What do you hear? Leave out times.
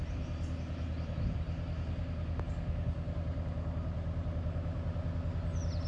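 Diesel train approaching.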